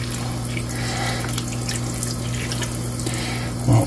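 Kitchen faucet spray running steadily into a sink, splashing over hands and a trout being gutted under it. One short, louder sound comes near the end.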